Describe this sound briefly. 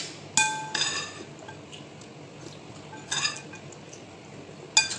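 Metal spoon clinking against a ceramic soup bowl while scooping up soup: many short, sharp, ringing clinks in small clusters.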